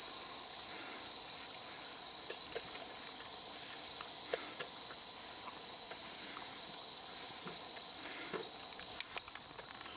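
Night insects chirping in a steady, high-pitched chorus, with faint scattered clicks and licking of dogs eating chicken from food bowls; a couple of sharper clicks near the end.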